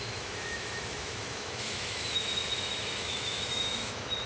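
SEPTA Silverliner IV electric multiple-unit commuter train running past at speed, a steady rumble of steel wheels on rail. About two seconds in a thin, high-pitched wheel squeal starts and holds.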